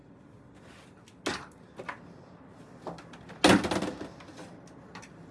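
A wire laundry cart and a plastic laundry basket being handled: several separate knocks and rattles, the loudest a bang with a short ringing tail about three and a half seconds in.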